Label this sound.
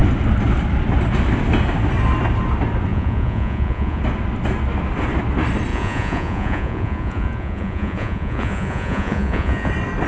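freight train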